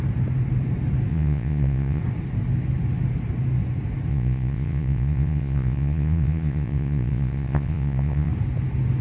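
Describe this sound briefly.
Express passenger elevator car running as it climbs.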